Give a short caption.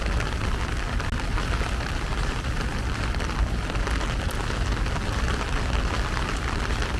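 Steady rain falling, a continuous even hiss of drops with no let-up.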